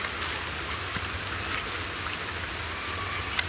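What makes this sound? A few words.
water splashing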